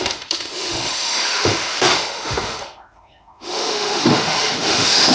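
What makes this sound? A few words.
scraping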